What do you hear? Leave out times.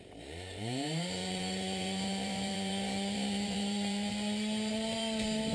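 Husqvarna 365 chainsaw engine driving a Lewis chainsaw winch.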